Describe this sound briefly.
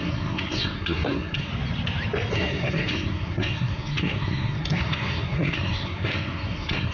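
Outdoor ambience.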